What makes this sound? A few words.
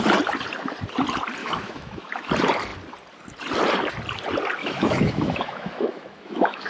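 waves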